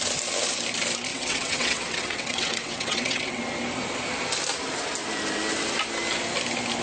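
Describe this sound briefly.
Shark upright vacuum cleaner running over carpet, its motor hum wavering in pitch as it is pushed back and forth. Over it comes a steady crackle and rattle of small pieces of debris being sucked up.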